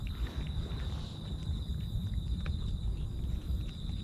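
Crickets trilling steadily at a high pitch, over a low rumble, with a few soft clicks.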